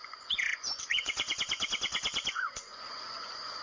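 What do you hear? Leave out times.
A flock of budgerigars chirping and chattering.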